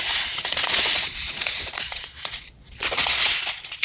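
Small clear plastic bags of diamond-painting drills crinkling as they are handled, with light crackles and clicks; the crinkling stops briefly just before the three-second mark, then resumes.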